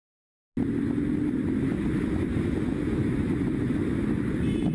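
Loud vehicle engine and road noise picked up by a dashcam, cutting in abruptly after a silent gap about three quarters of a second in and holding steady; a few faint high tones join near the end.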